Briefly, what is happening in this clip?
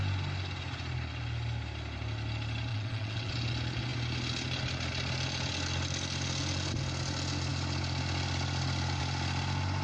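Fiatagri 60-66's three-cylinder Iveco diesel engine running steadily under mowing load.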